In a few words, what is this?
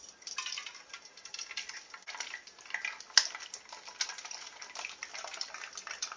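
frying eggs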